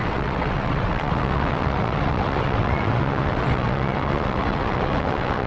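Street traffic ambience: a steady hum of road vehicles with one sharp click about a second in.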